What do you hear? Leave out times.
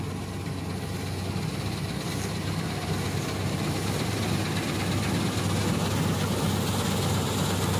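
Combine harvester cutting wheat: a steady low engine drone under a dense mechanical rush from the cutting and threshing gear.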